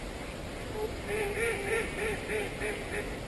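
Swans calling faintly: a quick series of about seven short honks, starting about half a second in and lasting a couple of seconds.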